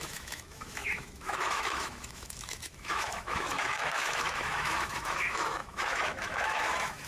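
Crisp deep-fried gram-flour noodles (jhuri bhaja) crunching and crackling as hands break them up in a paper-lined basket. The crackles are sparse at first and grow denser about two and a half seconds in.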